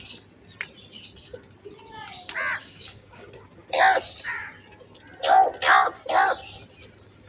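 House crows cawing at a feeding bowl: a harsh caw about two and a half seconds in, a louder one near the middle, then three loud caws in quick succession around five and a half seconds in.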